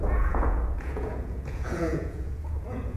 waiting for the second act
theater in the city, between the first and second act of Hedda Gabler, Ibsen
MAR, Italia